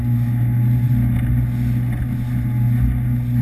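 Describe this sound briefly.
Powerboat engine running at steady high speed, a loud, even drone with wind and spray noise, and occasional sharp thumps as the 18 ft catamaran's hull hits the chop.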